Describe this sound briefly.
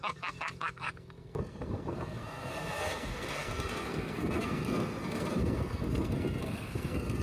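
Small youth quad bike's engine running and revving.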